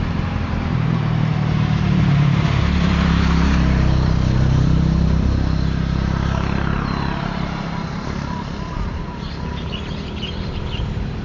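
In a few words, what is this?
motor vehicle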